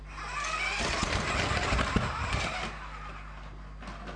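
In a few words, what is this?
RC truck motor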